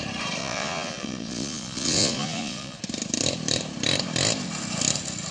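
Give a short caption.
Radio-controlled aerobatic model airplane's engine running as it taxis along the runway, its pitch rising and falling with the throttle.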